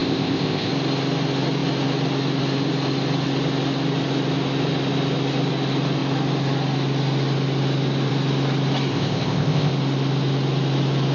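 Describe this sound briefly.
Helicopter engine and rotor in flight, heard from inside the cabin: a loud, steady drone with a strong low hum.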